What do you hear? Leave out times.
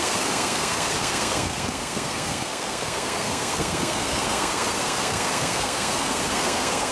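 Waterfall and cascading stream water: a loud, steady rush of falling water.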